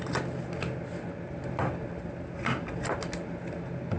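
Tarot cards being handled and drawn from the deck: a handful of light, separate card clicks and snaps, the sharpest about two seconds in, over a faint steady low hum.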